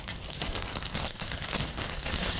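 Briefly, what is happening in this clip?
Clear plastic packaging crinkling and crackling in irregular bursts as hands handle a pillow inside it and pull it out.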